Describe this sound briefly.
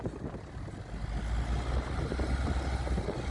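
SUV engine running in deep soft sand with a low rumble.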